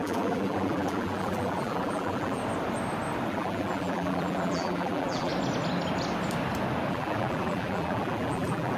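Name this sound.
engine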